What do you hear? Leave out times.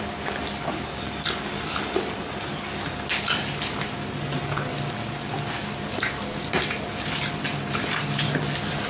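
Eating rice and curry by hand.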